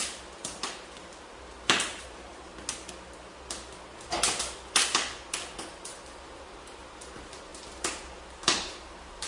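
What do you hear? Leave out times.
Corn cobs roasting directly over gas burner flames, the kernels crackling and popping in sharp, irregular clicks over a low steady background.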